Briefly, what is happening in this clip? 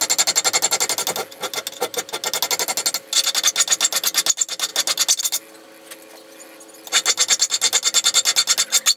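Steel flat file rasping across a steel knife blade ground from a lawnmower blade, clamped in a vise.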